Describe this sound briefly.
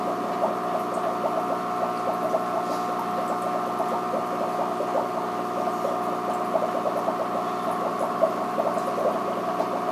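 Aquarium equipment running: a steady hum of several tones with a fine crackle over it.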